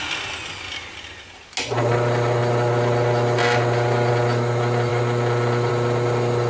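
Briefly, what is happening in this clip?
A machine spinning down.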